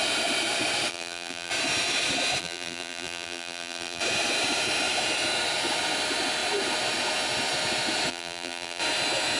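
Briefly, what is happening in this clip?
Small handheld hot-air dryer blowing steadily, a constant hiss, as it dries wet paint on paper.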